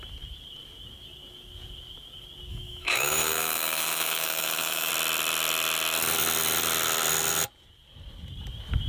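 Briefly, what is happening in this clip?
Makita 18V sub-compact SDS-Plus rotary hammer in hammer mode, driving a 1/2-inch Bosch Bulldog Xtreme carbide-tipped bit into a poured concrete foundation wall.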